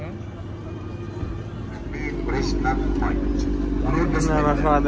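Kia Stinger's engine idling steadily. It becomes audible about a second in and grows louder, with men talking over it.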